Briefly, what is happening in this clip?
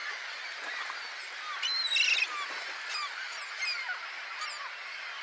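Dense chorus of a waterbird colony, greater flamingos and gulls calling together: many overlapping goose-like honks and chattering calls.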